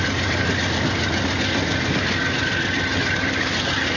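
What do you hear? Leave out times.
VIA Rail passenger train #64 pulling out, its diesel engine throbbing under power with a steady whine over it as the cars roll past.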